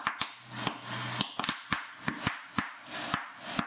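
Sharp, irregular pops, about a dozen, as a torch flame ignites bubbles of HHO (hydrogen-oxygen) gas rising through the water in a metal can, with a steady hiss between the pops.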